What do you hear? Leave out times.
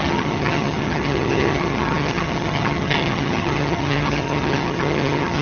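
Stationary steam engines running: a steady mechanical clatter with scattered clicks and knocks.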